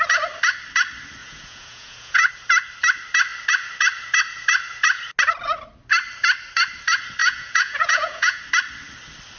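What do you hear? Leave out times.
Turkey toms gobbling: bouts of quick, evenly spaced notes, several runs in a row with short gaps between them.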